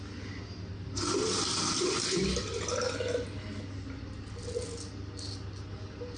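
Water from a bathroom tap running into a sink for about a second and a half, starting about a second in.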